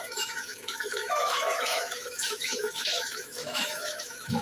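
Chicken pieces sizzling and spattering in hot oil and masala in an aluminium pressure cooker on high heat, as the chicken is browned (bhuna). The crackle is irregular and comes in short spits.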